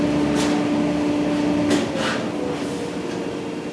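A steady electric-motor hum that is switched off about halfway through and winds down, falling in pitch over the next second, with a few faint clicks.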